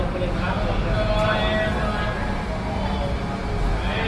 Si Lom, Khwaeng Silom, Khet Bang Rak, Krung Thep Maha Nakhon, Thailand - Hindutempel Sri Maha Mariamman mit Betautomat und Priestern Bangkok
At the Sri Maha Mariamman Hindu temple in Bangkok. Intense atmosphere of hindu believers as well as others seeking support in fertility. There is a permanently looped chant coming from loudspeakers, and there are priests mumbling certain phrases when believers bring offerings to the responsible god.